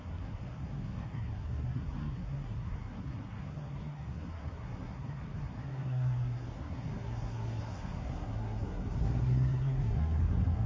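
Steady low background rumble, louder from about nine seconds in, with a few faint high ticks a little past halfway.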